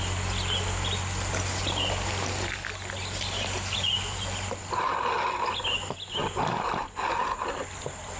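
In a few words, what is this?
insects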